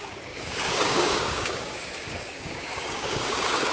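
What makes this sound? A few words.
waves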